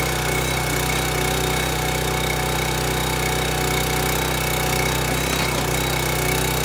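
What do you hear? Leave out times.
Small single-cylinder gasoline engine of a portable mini backhoe running steadily.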